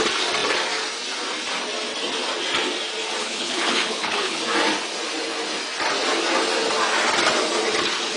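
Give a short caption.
Model railway locomotive running round the track: a steady motor whir with a hiss, and irregular clicks from the wheels on the rails.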